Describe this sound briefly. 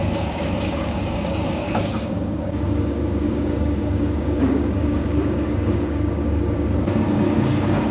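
Steady background noise of a commercial kitchen: a continuous mechanical hum and hiss of running machinery.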